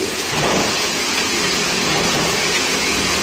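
Noodles cooking in hot liquid in a wok over a gas flame: a steady bubbling hiss, with a soft swell about half a second in as the ladle moves the noodles.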